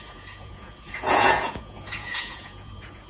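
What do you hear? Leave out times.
A person slurping udon from a bowl held up to the mouth.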